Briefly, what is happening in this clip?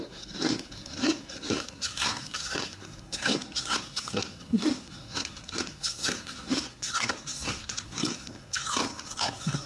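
A person biting and chewing hard clear ice.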